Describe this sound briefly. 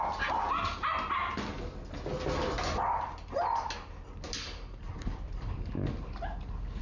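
Several large dogs barking and yelping excitedly at feeding time as raw meat is brought to their cages.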